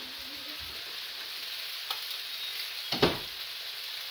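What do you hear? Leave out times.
Sausages and fried potatoes with onion sizzling steadily in frying pans, with a few sharp clicks and knocks.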